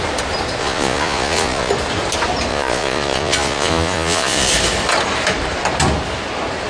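Car assembly line noise: a steady machinery hum with scattered sharp metallic clicks and knocks, a few louder ones about five and six seconds in.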